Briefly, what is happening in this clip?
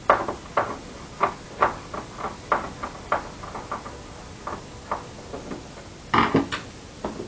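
Light clicks, taps and rattles of hard plastic parts and wiring being handled on a partly disassembled Jura E8 coffee machine, coming irregularly in short clusters.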